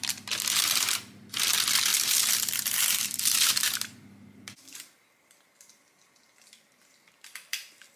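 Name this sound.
knife cutting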